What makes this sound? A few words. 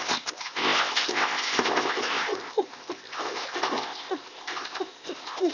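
water splashing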